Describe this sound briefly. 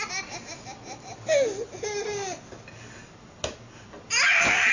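A baby laughing hard in three long bouts of quick, repeated high-pitched laughs, with shorter bursts in between.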